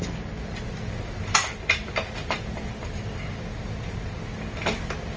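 Sharp metallic clanks. About one and a half seconds in come four quick knocks, the first the loudest, like a metal bar set down and clattering on a concrete floor, then a single knock near the end. A steady low hum runs underneath.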